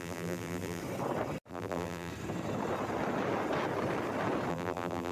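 Wind rushing over the microphone of a moving vehicle's open-air ride, with the vehicle's engine and road noise beneath. The sound drops out for an instant about one and a half seconds in.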